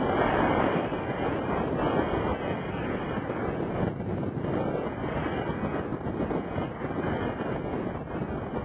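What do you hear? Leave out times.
Strong gusting wind buffeting the microphone, from straight-line winds ahead of a dust storm, rising and falling in loudness throughout.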